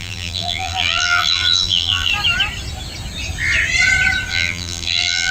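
Birds chirping faintly in the background, a scatter of short chirps and calls.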